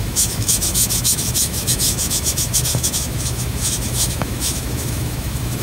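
Marker tip scratching faintly on paper in a quick run of short strokes, then a single stroke near the end.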